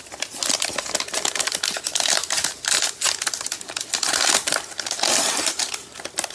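Clear plastic cello wrapper of a football trading card pack being torn open and crinkled by gloved hands: a dense, irregular crackling and tearing that starts a moment in.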